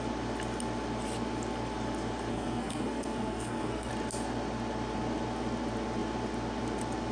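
Steady background hum with a few faint, sharp clicks of steel tweezers against a brass padlock's pin chambers as the top pins are picked out.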